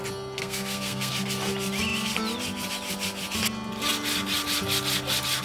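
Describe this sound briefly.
Hand sanding the jigsaw-cut edge of a plywood board.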